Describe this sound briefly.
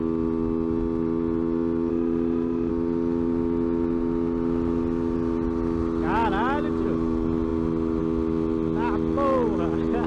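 Motorcycle engine running at highway speed under road and wind noise.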